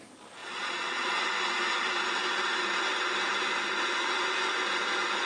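FM inter-station static from a 1973 Universum flip clock radio's small speaker: a steady hiss that comes up about half a second in as the set is tuned, the sign of weak FM reception.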